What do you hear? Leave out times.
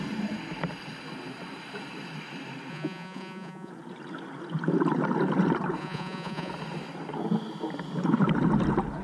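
Scuba diver breathing on a regulator, heard underwater through the camera housing: four loud bubbling surges of exhaled air, with a high hiss of inhaling through the regulator in between.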